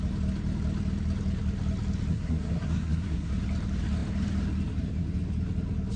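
Motorboat engine running steadily at low speed, an even low-pitched drone.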